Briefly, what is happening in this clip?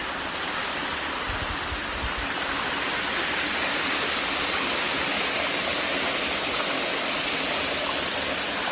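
Stream water rushing down a cobbled stone spillway and small cascades.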